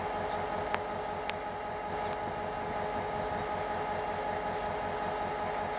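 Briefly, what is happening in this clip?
EMD GT22 diesel-electric locomotive working as it pulls a passenger train away from a station: a steady diesel throb with several constant high whining tones over it, and a few sharp clicks.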